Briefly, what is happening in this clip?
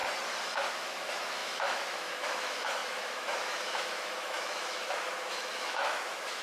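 Lowrider hydraulic suspension running a switch program.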